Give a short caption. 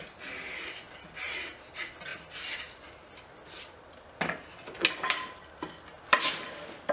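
Drawknife shaving a wooden bucket stave on a draw bench: a run of irregular scraping strokes as the blade is pulled along the wood, backing (shaping the outer face of) the stave.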